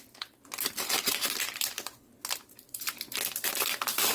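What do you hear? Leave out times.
Foil wrapper of a Pokémon Celebrations booster pack crinkling as it is handled and torn open.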